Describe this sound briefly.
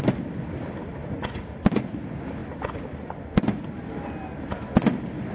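Aerial firework shells bursting in a steady sequence.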